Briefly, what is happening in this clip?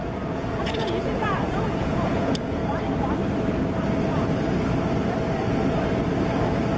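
Steady drone of an inflatable slide's electric air blower, carrying a constant hum.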